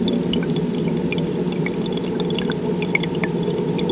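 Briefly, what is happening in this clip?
Underwater sound inside a running home aquarium: a steady low hum of moving water and equipment under a continuous fizz of fine crackles.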